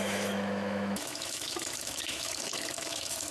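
A steady low hum, then from about half a second in, tap water running and splashing over a hand-held sawn rock sample, with scattered drips and splashes.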